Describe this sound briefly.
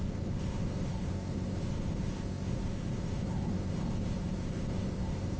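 A steady electrical hum with a faint hiss, typical of an old film or tape transfer.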